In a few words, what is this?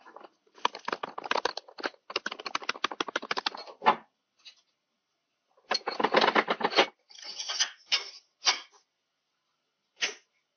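hand file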